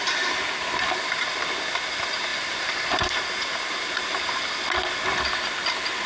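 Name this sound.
ambient noise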